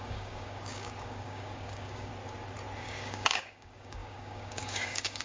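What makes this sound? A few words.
correction tape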